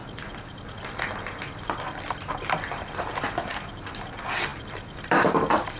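Hands handling small plastic packets, boxes and paper slips, making scattered small crinkles and clicks, with one short, louder burst of rustling about five seconds in.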